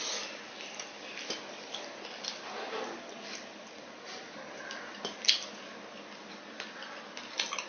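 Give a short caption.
Soft, wet eating sounds from a man eating rice and hilsa fish curry by hand. Irregular short smacks and clicks of chewing and lips, with the occasional light scrape of fingers mixing rice on a steel plate.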